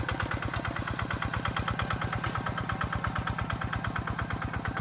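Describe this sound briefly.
Kubota RD65 single-cylinder diesel engine of a two-wheel hand tractor running steadily with an even beat while it works through flooded paddy mud.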